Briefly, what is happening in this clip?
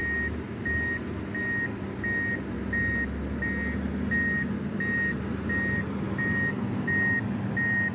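Reversing alarm of a John Deere 670GP motor grader beeping steadily over its running diesel engine as the grader backs up. Both grow louder as it comes closer.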